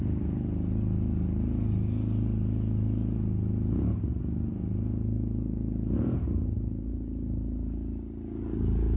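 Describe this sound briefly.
Yamaha TMAX 530's parallel-twin engine idling through an Akrapovic full-system exhaust with a black muffler.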